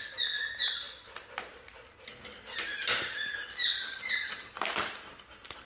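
A dog whimpering in short, high, squeaky whines, a few in quick succession near the start and again about three seconds in. Two sharp crackles of plastic packaging come near the end.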